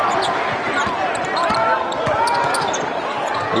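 Basketball being dribbled on a hardwood court, a string of short taps, over the steady noise of a large arena crowd.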